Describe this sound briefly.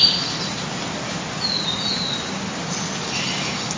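Bird chirping.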